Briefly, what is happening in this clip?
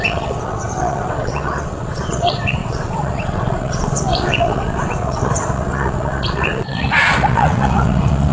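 Birds calling around nests in a mangrove colony: many short chirps and squawks, some sparse and some overlapping.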